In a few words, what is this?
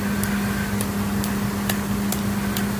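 water brush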